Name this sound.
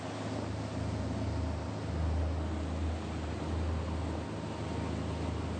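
boat engine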